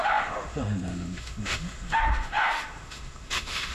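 Small dog yapping: two short, sharp barks a little after two seconds in, with a person's voice murmuring earlier.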